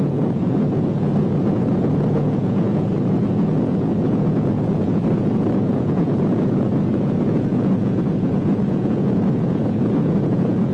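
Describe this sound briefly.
Steady, loud rumbling roar of an atomic-bomb blast on an old film soundtrack, running on without separate bangs.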